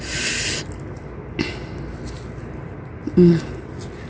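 A short hiss lasting about half a second, then faint rustling of sphagnum moss and roots being handled on a phalaenopsis orchid's root ball, and a brief hummed 'mm' near the end.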